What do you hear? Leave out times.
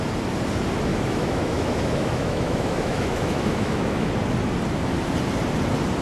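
Ocean storm: heavy, large waves and high wind together as a dense, steady rush of noise that swells and eases slowly.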